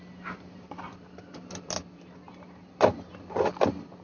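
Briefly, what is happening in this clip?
Scattered clicks and knocks of hands handling equipment on a wooden table, an analogue multimeter being taken hold of and moved.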